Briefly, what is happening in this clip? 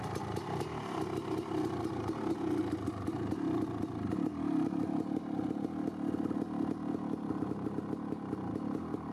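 1990 Kawasaki KX500 single-cylinder two-stroke dirt bike, fitted with an FMF Gnarly expansion chamber and Pro Circuit R-304 silencer, idling with a steady pulsing beat.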